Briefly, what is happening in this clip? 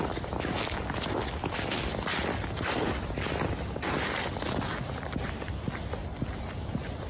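Quick footsteps of winter boots crunching through snow, a steady stride of short crunches with a few heavier steps.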